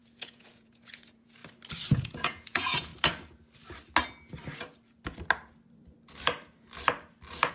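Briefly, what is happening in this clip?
Chef's knife cutting large white onions on a wooden cutting board.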